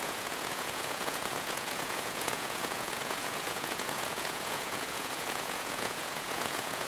Soundscapes > Nature
24h ambiance pt-05 - 2025 04 16 06H00 - 07h38 Gergueil Greenhouse
Subject : One part out of ten of a 24h MS recording of Gergueil country side. Recorded inside a Greenhouse. Date YMD : Project starting at 20h20 on the 2025 04 15, finishing at 20h37 on the 2025 04 16. Location : Gergueil 21410, Côte-d'Or, Bourgogne-Franche-Comté. Hardware : Zoom H2n MS, Smallrig Magic-arm. At about 1m60 high. Weather : Rainy, mostly all night and day long. Processing : Trimmed added 5.1db in audacity, decoded MS by duplicating side channel and inverting the phase on right side. (No volume adjustment other than the global 5.1db).